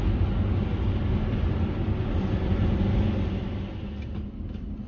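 Road and engine noise inside a moving car's cabin: a steady low rumble that quietens somewhat about four seconds in.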